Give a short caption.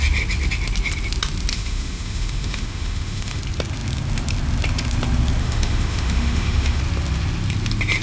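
Egg and chopped onion frying in oil in a large wok, sizzling and crackling over the low rush of a gas burner. A metal spoon scrapes against the pan in a few short spells.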